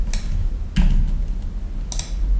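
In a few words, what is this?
computer mouse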